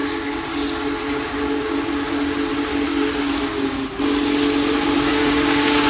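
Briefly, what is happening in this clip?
Union Pacific Big Boy No. 4014 steam locomotive sounding its steam whistle in one long, steady chord as it approaches and passes.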